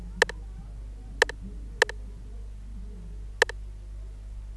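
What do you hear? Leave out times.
Sampled rimshot from a reggae drum kit playing a sparse, syncopated pattern on its own: six sharp, short hits, unevenly spaced, over a faint low hum.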